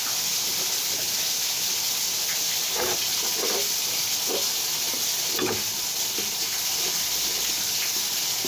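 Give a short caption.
Steady hiss of water running out of a dismantled stopcock, left open to drain because the supply cannot be shut off. There are a few light clicks of hands on metal pipe fittings.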